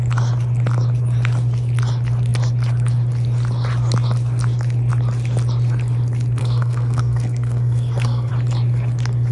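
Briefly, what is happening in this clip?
A dog licking and nibbling at another dog's ear and head up close: many short wet smacks and small clicks, over a steady low hum.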